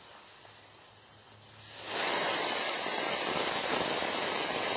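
Homemade potassium-nitrate solid-fuel rocket motor on a static test, catching about one and a half seconds in and building within half a second to a loud, steady hiss of exhaust as it burns.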